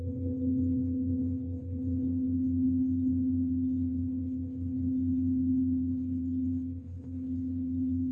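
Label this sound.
singing bowl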